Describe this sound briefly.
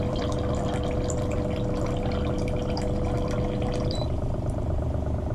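Waterfirst countertop reverse osmosis water purifier dispensing a thin stream of filtered water into a glass, the water splashing as the glass fills, over a steady hum from the unit.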